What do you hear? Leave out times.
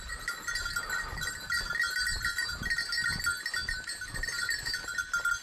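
A bell worn by a hunting hound jingling steadily as the dog trots along, with soft footsteps on a dirt track underneath.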